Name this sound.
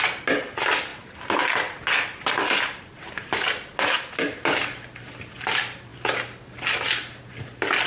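food stirring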